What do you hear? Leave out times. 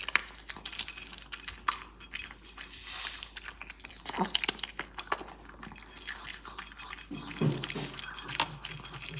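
Maltese dog eating breakfast from a ceramic bowl.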